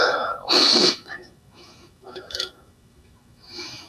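A person sniffing hard through the nose about a second in, smelling a beer's aroma, followed by a few faint breaths.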